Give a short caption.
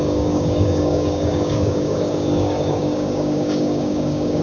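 Aquarium aeration running: a steady electrical hum with a faint hiss of air bubbling through the tank water.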